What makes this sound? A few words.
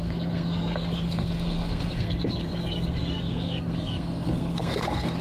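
fish splash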